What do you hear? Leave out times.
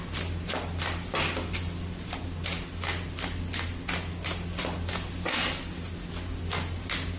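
A tarot deck being shuffled by hand.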